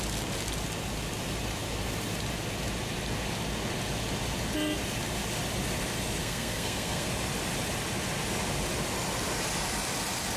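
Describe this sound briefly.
Steady road noise heard from inside a moving car on a wet highway in rain: tyres on the soaked road surface over a low engine rumble.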